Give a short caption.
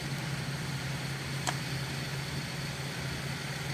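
Engine hum running steadily.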